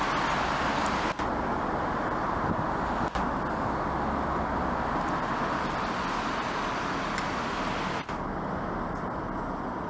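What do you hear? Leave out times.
Diesel bus engines running in a bus station.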